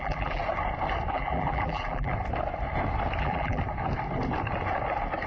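Dog sled runners sliding over snow: a steady scraping hiss, with wind on the microphone and small knocks from the sled frame.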